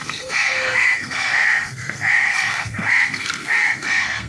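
A crow cawing over and over, a run of short harsh caws one after another.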